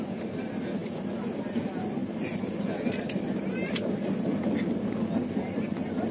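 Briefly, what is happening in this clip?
Moving passenger train heard from inside the carriage: a steady low rumble of wheels on rails, with scattered sharp clicks.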